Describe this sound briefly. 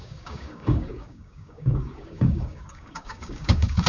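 Irregular knocks, clatters and thumps of hands handling things on a small boat's deck, coming in clusters over a low rumble.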